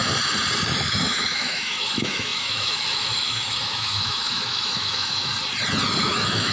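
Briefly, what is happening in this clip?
Gas welding torch flame hissing steadily as it heats a broken aluminium motorcycle footrest bracket for welding, the hiss wavering up and down in tone now and then.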